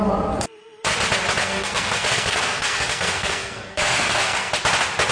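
A string of red firecrackers going off inside a metal burning bin: dense, rapid crackling starting about a second in.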